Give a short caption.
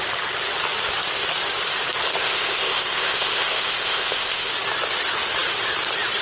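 Tropical rainforest ambience.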